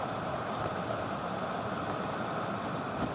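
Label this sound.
wind noise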